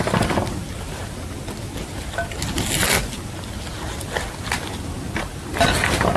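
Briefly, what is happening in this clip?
Fresh lettuce leaves torn into short pieces by hand: soft, crisp tearing and crinkling with scattered light snaps.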